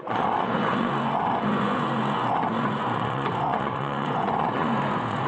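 1994 Bajaj Super 150 scooter's two-stroke single-cylinder engine running, just started after years of sitting unused. It cuts in suddenly a moment in, then runs loud and steady.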